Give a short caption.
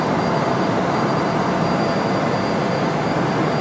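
Cabin noise of a Cessna CitationJet CJ3 (525B) during takeoff: its twin turbofans running at high power as a steady roar with a faint high whine.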